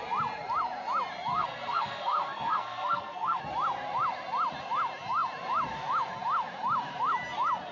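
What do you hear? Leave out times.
Vehicle siren in a fast yelp.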